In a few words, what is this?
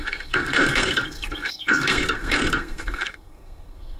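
bird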